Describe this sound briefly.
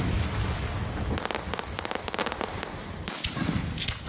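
Aerial firework shells bursting: a few sharp bangs.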